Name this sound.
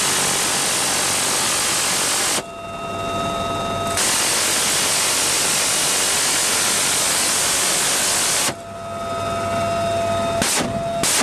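machine gun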